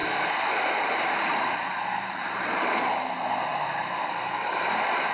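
Degen DE1103 shortwave receiver tuned to 7375 kHz, its speaker giving out loud, steady static hiss with no programme audible. The noise swells and sags every couple of seconds, like a signal fading in and out.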